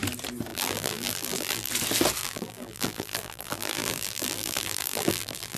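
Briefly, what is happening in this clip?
Plastic wrapping being crinkled and torn as sealed trading-card product is opened: a dense, irregular run of sharp crackles.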